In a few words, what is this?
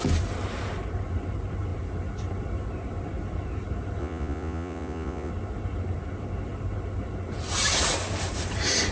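handling noise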